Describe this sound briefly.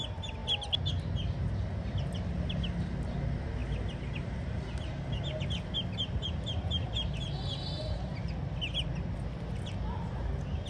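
Ducklings peeping.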